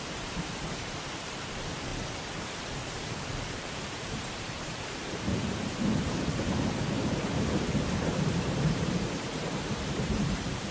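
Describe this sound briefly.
Thunderstorm: steady rain hissing, with rolling thunder.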